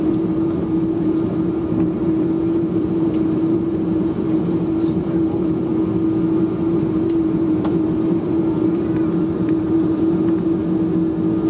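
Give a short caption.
Cabin noise of an Airbus A330-303 taxiing on its General Electric CF6 turbofans, heard inside the cabin: a steady drone with a constant humming tone.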